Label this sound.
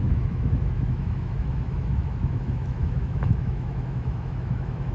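car engine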